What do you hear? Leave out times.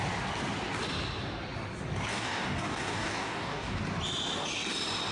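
Squash rally.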